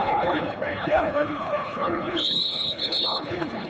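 Referee's whistle blown twice, a longer blast then a short one, about two and a half seconds in, over crowd chatter.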